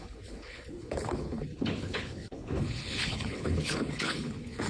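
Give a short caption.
Handling noise of a phone camera being moved around among classroom desks and chairs.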